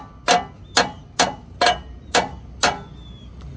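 Metal hand tool working on a truck's upper control arm ball joint: seven sharp metallic clicks with a short ring, about two a second.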